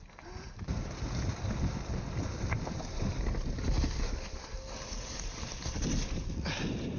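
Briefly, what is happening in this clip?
Wind buffeting a helmet-mounted action camera's microphone and the rumble and chatter of a downhill mountain bike's tyres running over a gravel and dirt trail at speed, rising and falling in loudness with the ground.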